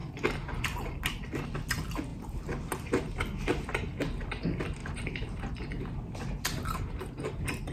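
A person chewing a sauced boneless chicken wing: faint, irregular small wet clicks and smacks of the mouth.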